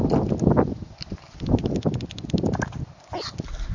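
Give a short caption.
A hand lever grease gun being worked on a grease fitting at a mini excavator's bucket pivot: irregular clicks and knocks.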